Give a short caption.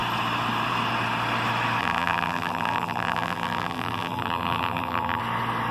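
Tractor engine running steadily under load while pulling an Oliver pull-type corn picker through standing corn, the picker's gathering and husking mechanism adding a dense mechanical clatter and rush.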